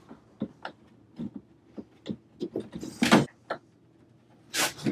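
PVC pipes and fittings being handled and fitted together, giving a scatter of irregular clicks and knocks, with two louder scrapes about three seconds in and near five seconds.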